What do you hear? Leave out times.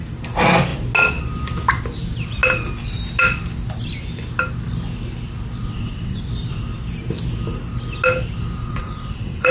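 Sharp metallic clinks of kitchen utensils knocking against a metal baking tray and wire rack while marinade is spooned onto chicken. Each clink rings briefly.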